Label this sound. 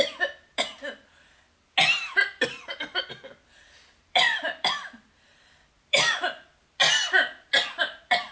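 cough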